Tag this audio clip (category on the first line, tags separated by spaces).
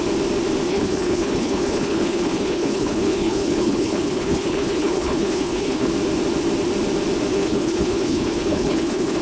Soundscapes > Nature
phenological-recording weather-data field-recording Dendrophone natural-soundscape artistic-intervention raspberry-pi data-to-sound sound-installation alice-holt-forest soundscape nature modified-soundscape